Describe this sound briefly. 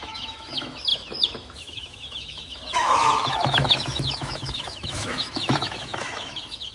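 A box full of newly hatched black-legged chicken chicks peeping continuously in a dense, high chorus.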